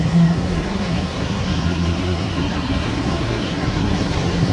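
Denver airport's rubber-tyred automated people-mover train running through its tunnel: a steady rumble with a constant hum, and a faint motor whine rising slowly over the second half.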